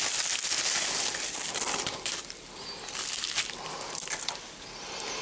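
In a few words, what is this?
bubble wrap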